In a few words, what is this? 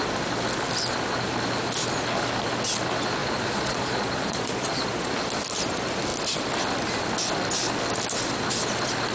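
hedgehog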